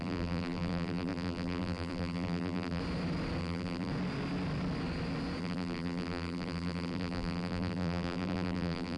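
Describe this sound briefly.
Small quadcopter drone's electric motors and propellers whining steadily close to the microphone, the pitch dipping and rising as it is flown in gusty wind. Wind rumbles on the microphone underneath.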